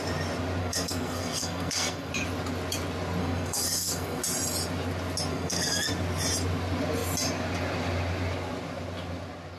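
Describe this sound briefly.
Steel kitchenware scraping and clinking as spice-fried rice is tipped from a steel bowl into a steel pot of hot water.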